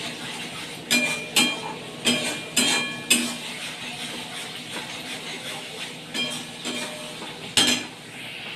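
Spiced masala with yogurt frying in a metal wok (kadhai) as it is fried down, sizzling steadily while a spatula stirs and clinks against the pan. A quick run of ringing clinks comes in the first few seconds and two more near the end.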